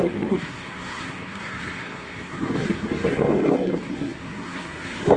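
Kubota DC105X combine harvester running as it cuts rice, its diesel engine and threshing machinery giving a steady drone that swells and fades unevenly.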